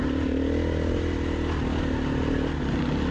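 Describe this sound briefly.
KTM dirt bike engine running under changing throttle, its revs rising and falling.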